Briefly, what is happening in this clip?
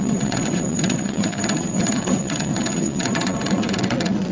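Alishan Forest Railway train running on its 762 mm narrow-gauge track.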